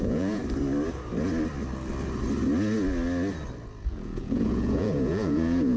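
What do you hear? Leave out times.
Yamaha YZ250 two-stroke dirt bike engine being ridden hard on a trail, revving up and falling back again and again as the rider works the throttle and gears.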